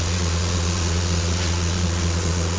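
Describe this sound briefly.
Single-drum vibratory road roller compactor running with a steady deep hum, growing louder as it rolls up close.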